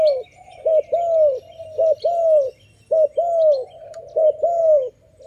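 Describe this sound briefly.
Spotted dove cooing.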